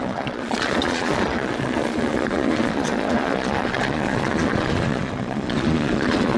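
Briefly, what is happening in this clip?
Mountain bike rolling fast over a rocky, gravelly dirt singletrack: tyres crunching and wind rushing over the camera microphone.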